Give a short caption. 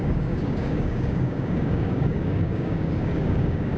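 Steady engine and road noise inside a moving city bus, with a faint whine that rises and falls briefly several times.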